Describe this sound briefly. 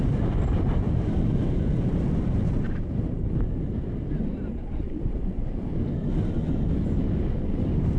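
Airflow buffeting an action camera's microphone in paraglider flight: a loud, gusting low rumble that rises and falls, easing briefly a few times.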